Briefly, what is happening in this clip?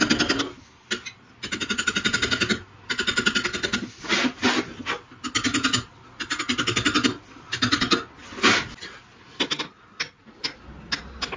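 Steel chisel struck by a hand hammer, cutting letters into Welsh slate.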